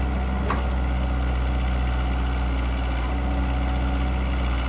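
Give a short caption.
Kobelco SK100-1 excavator's diesel engine running, its note shifting a few times as it works. Two sharp knocks cut through it.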